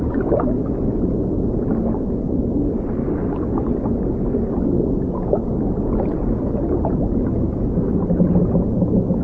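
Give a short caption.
Muffled underwater sound as picked up through a camera underwater, all of it dull and low.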